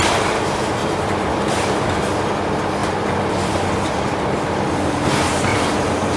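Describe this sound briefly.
Interior of a Scania OmniCity single-deck bus under way: a steady engine drone and road noise, with knocks and rattles from the body and fittings.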